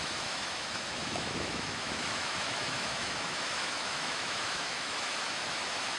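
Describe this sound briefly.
Heavy storm downpour: a loud, steady rush of rain, with gusts of wind buffeting the microphone now and then.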